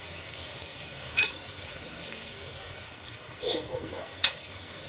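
A metal utensil clinks sharply against a metal cooking pot twice, about one and a half seconds in and again, louder, near the end, over a faint steady hiss from the pot of fenugreek leaves cooking on the gas stove.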